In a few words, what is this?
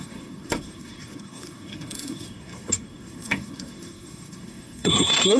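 socket ratchet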